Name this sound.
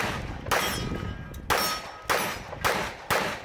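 gunshot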